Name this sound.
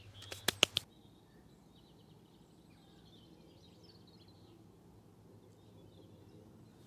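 fishing rod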